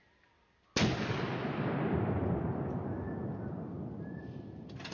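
A single rifle shot about a second in, fired at a wild boar. A long wash of noise follows it and fades slowly over about four seconds, and a brief burst of noise comes near the end.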